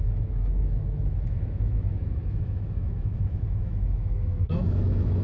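Inside a moving car: steady low road and engine rumble. About four and a half seconds in, the noise gets louder and fuller.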